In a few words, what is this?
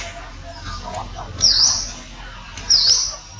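bird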